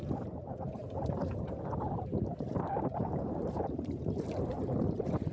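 Steady wind rumbling and buffeting on the microphone, with water lapping against a small outrigger fishing boat, while a gill net is pulled aboard by hand.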